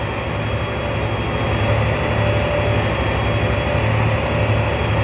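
John Deere 8260R tractor's diesel engine running steadily at about 1450 rpm under heavy draft load, heard from inside the cab, as it pulls a 4-metre subsoiler through compacted soil. A steady low drone with a faint even whine.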